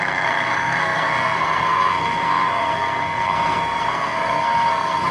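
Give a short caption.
Vertical milling machine's end mill cutting an aluminium steering damper bracket under hand table feed.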